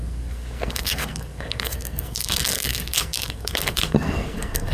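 The sealed lid being peeled off a small plastic tub of McDonald's sweet chili dipping sauce: a run of crackly tearing and crinkling, sparse at first and loudest from about two and a half to four seconds in.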